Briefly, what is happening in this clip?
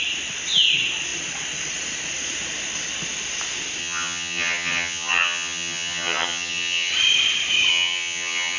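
Birds calling at a scarlet macaw clay lick.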